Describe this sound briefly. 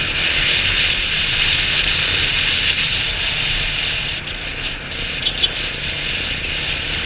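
Yamaha Sniper underbone motorcycle's single-cylinder four-stroke engine running steadily on the road, heard from the bike itself under a constant rush of wind on the microphone.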